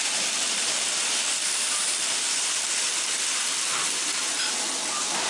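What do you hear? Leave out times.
N gauge model trains running on the layout track: a steady hissing rattle of wheels and motors.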